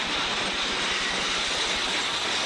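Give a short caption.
Coal hopper cars of a freight train rolling past close by: a steady rumble of steel wheels on rail, with a run of quick clicks as the wheels cross the rail joints.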